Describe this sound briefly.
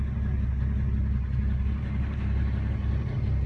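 A 1964½ Ford Mustang's engine idling steadily, a low, even hum with no revving.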